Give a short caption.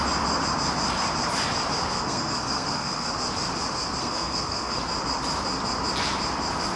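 Insects singing: a steady high-pitched drone, with a few faint clicks.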